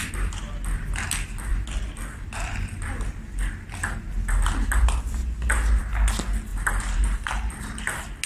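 Table tennis rally: the ball clicks back and forth off the rackets and the table in quick, irregular ticks, with a louder stroke near the end.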